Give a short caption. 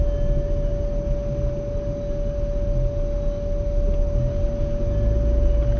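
Car driving noise heard from inside the cabin: a low engine and road rumble that swells and fades, under a steady high-pitched tone.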